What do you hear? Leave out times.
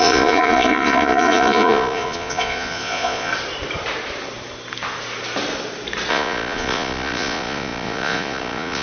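Two toilet flushes in a tiled public restroom.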